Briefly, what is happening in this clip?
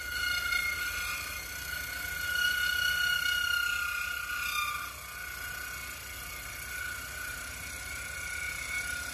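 Small end mill in a G. Boley watchmaker's milling machine cutting brass: a steady high whine with several tones that rise and fall slightly over the low hum of the running spindle.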